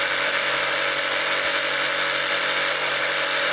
Sound effects > Objects / House appliances
TOOLPowr-Samsung Galaxy Smartphone, CU Hackzall, Start, Run, Stop, X3 Nicholas Judy TDC
A hackzall starting, running and stopping three times.
hackzall, Phone-recording, run, start, stop